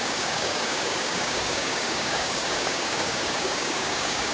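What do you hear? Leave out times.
Fast, shallow stream water rushing over rock around a foot standing in it.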